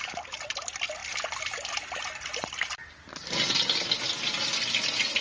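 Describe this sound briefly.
Water pouring and splashing steadily.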